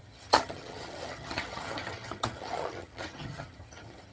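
A laptop being slid into the padded laptop compartment of a Mi Casual Backpack. One sharp knock comes about half a second in, then the bag's fabric rustles and scrapes with a few lighter knocks as the laptop settles in.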